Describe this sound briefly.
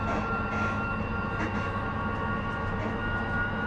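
Class 458/5 electric multiple unit at speed, heard from inside the carriage: steady running rumble with a traction motor whine that slowly rises in pitch as the train gathers speed.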